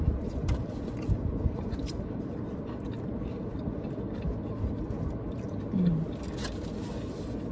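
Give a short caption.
Steady low running noise of a parked car heard from inside the cabin.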